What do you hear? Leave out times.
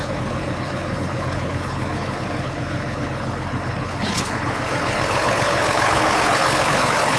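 Large tractor's engine idling steadily, heard from inside the closed cab.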